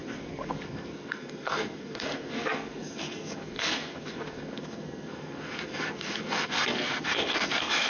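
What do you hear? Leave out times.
A knife cutting a small chili pepper in half on a cutting board: scattered taps and scrapes.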